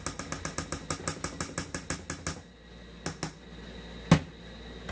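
A spoon clicking and scraping against the metal inner pot of an electric rice cooker as rice is scooped out. The clicks come fast and even, about eight a second, for two and a half seconds, then a few scattered taps. About four seconds in, the rice cooker's lid shuts with a single loud knock.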